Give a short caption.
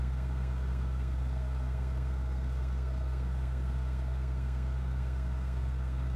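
A loud, steady engine hum, like a motor idling, unchanging throughout.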